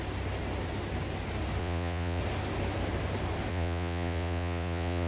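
Canal lock leakage: water pouring over the top lock gate and falling into the lock chamber, a steady rushing roar with a low rumble underneath.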